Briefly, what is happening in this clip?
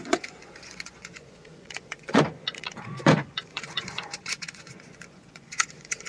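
Smart key fob and its keyring rattling and clicking in the hand.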